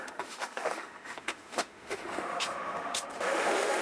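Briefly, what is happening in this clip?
Skateboard wheels rolling over rough pavement, with several sharp knocks along the way.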